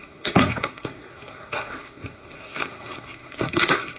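Close-up eating sounds: a few sudden crunches and crackles of biting into McDonald's chicken nuggets and handling their packaging and sauce cups, with quiet between. The sharpest crackle comes a little before the end.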